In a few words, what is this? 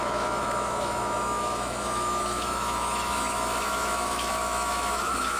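spindle motor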